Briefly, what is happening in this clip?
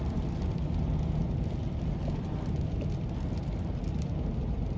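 Semi truck's diesel engine running under way, heard from inside the cab, over steady road noise.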